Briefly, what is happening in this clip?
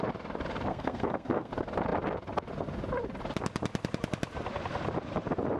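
Attack helicopter flying, with rotor and wind noise on the microphone and a few scattered sharp cracks.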